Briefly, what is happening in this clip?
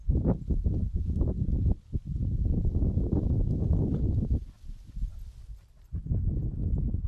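Loud, irregular low rumbling bursts from a camera carried by someone walking through a grassy field: wind buffeting the microphone, mixed with footsteps and the brush of grass.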